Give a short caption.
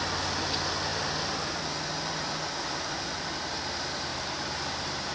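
Car defroster fan blowing loudly inside the cabin of a Subaru Outback, over the low steady running of its 2.5-litre boxer engine as it drives through deep snow.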